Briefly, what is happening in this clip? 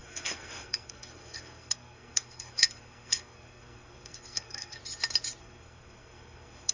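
Scattered light metal clicks and taps as a thin pick probes the check-ball well of a Holley 2280 two-barrel carburetor body while it is handled, with a low steady hum underneath.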